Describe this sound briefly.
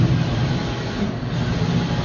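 Large-format tarpaulin printer running.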